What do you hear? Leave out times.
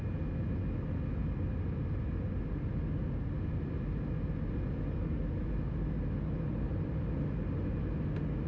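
Steady cabin noise of an Airbus A320-214 during the climb after takeoff: a low roar of its CFM56-5B turbofan engines and airflow, with a few faint steady hums over it.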